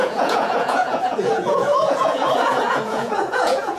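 Audience of a small comedy club laughing together after a punchline.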